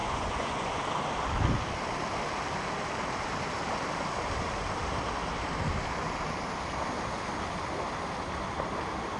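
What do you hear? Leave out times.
River water rushing over a low concrete weir and around rocks: a steady rushing that slowly grows louder.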